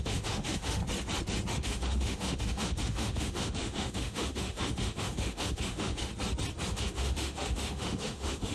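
A pug digging with its front paws at couch fabric: rapid, even scratching strokes, about five a second, kept up without a break.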